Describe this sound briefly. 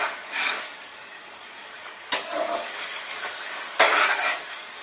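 Metal spatula stirring and scraping mince and ridge gourd frying in a metal pot.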